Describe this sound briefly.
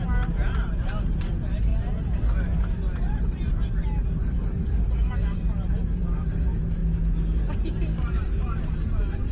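Cabin noise of an Airbus A319 on its landing run: a loud, steady low rumble from the engines and the wheels on the runway, with frequent small rattles and clicks. Passengers talk indistinctly over it.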